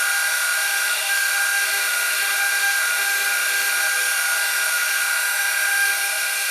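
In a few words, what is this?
metal lathe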